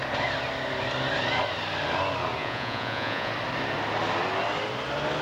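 Several motorcycle engines revving and accelerating close by, their pitches rising and falling over one another.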